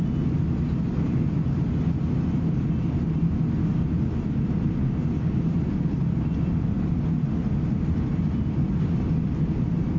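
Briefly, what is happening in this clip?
Cabin noise of an Airbus A350-900 taxiing: the steady low hum of its Rolls-Royce Trent XWB engines at taxi power and the airframe rolling along the taxiway.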